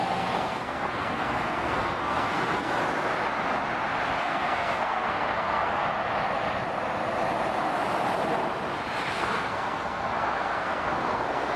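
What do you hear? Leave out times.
Continuous motorway traffic passing: lorries, vans and cars, mostly steady tyre and road noise that swells and eases as vehicles go by, with engine notes briefly rising out of it.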